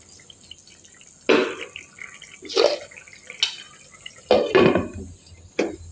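Steel spoon stirring a thin, wet tomato masala in a non-stick kadai: a few separate wet scrapes and knocks of the spoon in the pan. Near the end a glass lid is set on the pan with one short clink.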